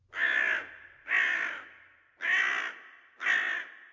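A crow cawing four times, each harsh caw about half a second long and about a second apart, the last one trailing off in an echo.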